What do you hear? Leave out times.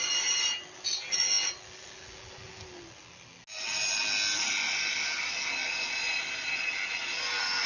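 Bosch GWS 8-100 CE angle grinder running while its disc bites into a clamped steel bar in repeated passes.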